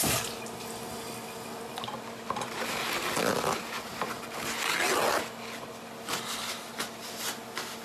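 Running tap water cuts off at the start, then two short ripping rustles about a second and a half apart, followed by faint handling clicks and rustles.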